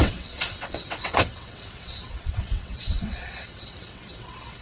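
Steady high-pitched insect chirring with a fine pulsing texture, with one sharp click about one and a half seconds in.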